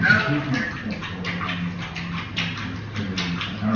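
Muffled voices coming through a phone on speakerphone, the other end of a call, over a low steady hum.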